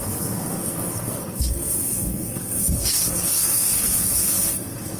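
Water spraying from a handheld shower head into a bathtub as it is rinsed during cleaning. The spray gets louder in the second half, with two dull knocks near the middle.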